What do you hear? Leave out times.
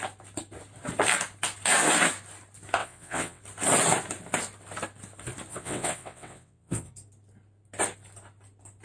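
Brown cardboard and paper parcel wrapping being torn and crumpled by hand: irregular bursts of ripping and crackling with a few short pauses.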